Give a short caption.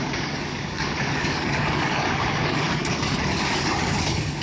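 Hino Ranger concrete mixer truck's diesel engine running steadily while it turns the drum to unload concrete down the chute, under a steady hiss.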